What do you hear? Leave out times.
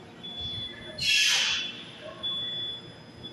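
Metro train standing at the platform.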